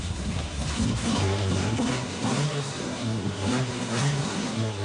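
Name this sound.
car engine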